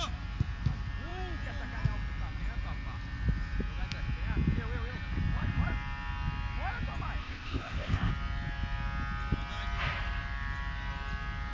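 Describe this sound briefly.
Football players' distant shouts and calls across the pitch, in short bursts, over a steady low rumble and a faint steady hum.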